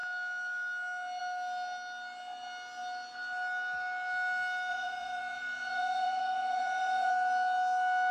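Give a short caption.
Federal Signal 2001-130 rotating electromechanical warning siren sounding a steady single tone at full speed.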